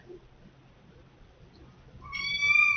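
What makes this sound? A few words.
kitten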